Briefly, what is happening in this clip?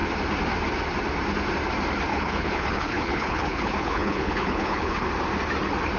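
Tractor-powered paddy thresher running steadily under load as rice straw is fed into it: a continuous mechanical din from the threshing drum, driven by a Massey Ferguson 241 DI tractor's diesel engine.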